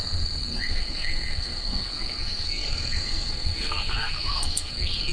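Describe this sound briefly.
Steady high-pitched insect drone, with several short bird calls and a low rumble underneath.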